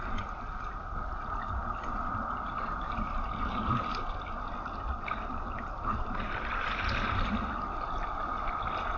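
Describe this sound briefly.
Water sloshing and lapping against a kayak's hull over a steady hiss.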